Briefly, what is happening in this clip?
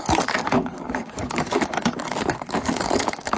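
Clear plastic packaging bag crinkling and rustling as hands work an action figure out of it, a dense, irregular crackle with brief pauses.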